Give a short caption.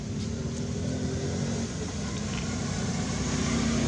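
A motor engine running steadily.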